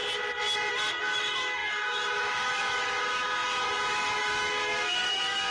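Many car horns blaring together and held on, several different pitches sounding at once, from a packed line of slow-moving cars.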